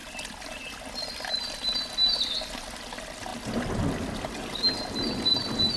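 Recorded nature ambience: a stream trickling steadily, with a bird singing high chirping trills twice. About halfway through, a low rumble of thunder swells in under the water.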